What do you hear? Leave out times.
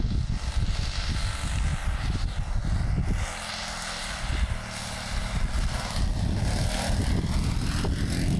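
A model aircraft's SC 120 four-stroke glow engine and propeller drone as the plane flies low on approach to land, heard through heavy, gusty wind rumble on the microphone.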